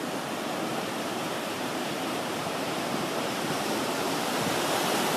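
Ocean surf breaking and washing over rocks: a steady rushing wash of white water, a little louder in the second half.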